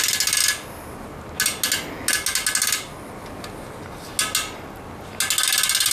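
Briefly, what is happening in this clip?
Four-pawl freehub of a Mercury S5 carbon rear wheel ratcheting: short bursts of rapid clicking as the freehub body is turned by hand.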